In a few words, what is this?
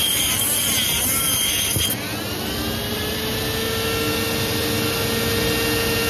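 rotary tool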